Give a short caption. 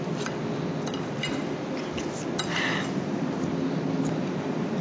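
Metal knife and fork clinking lightly on a plate, a few scattered taps at irregular intervals over steady room tone.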